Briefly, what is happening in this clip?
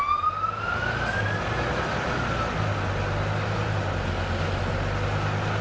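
Volvo B9TL bus's engine cooling fan cutting in.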